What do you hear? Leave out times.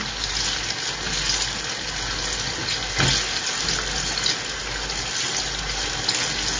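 Sweet potato fritters deep-frying in hot oil.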